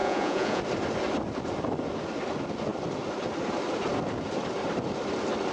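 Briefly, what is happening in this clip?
A steam-hauled train at speed, heard from an open carriage window: the wheels run on the rails and air rushes past, with the exhaust of the locomotive, LNER A4 Pacific 60009 Union of South Africa, further ahead.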